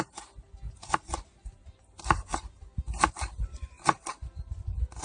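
Knife chopping shallots into small pieces on a board: sharp knocks, mostly in pairs about once a second.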